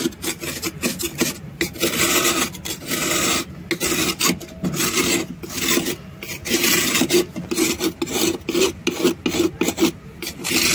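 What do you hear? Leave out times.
Knife blade scraping a large block of soft white shale stone in repeated rasping strokes, shaving off flakes and powder.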